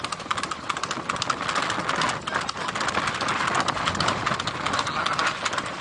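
Rapid hoofbeats of a horse pulling a racing cart at speed on a paved road, over the steady rolling and rattling noise of the cart wheels.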